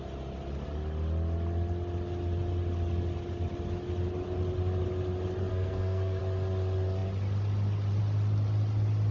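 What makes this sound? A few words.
outboard motor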